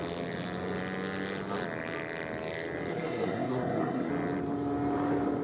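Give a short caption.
Motorcycle engines running on a sand-racing course, their pitch rising and falling as riders open and close the throttle.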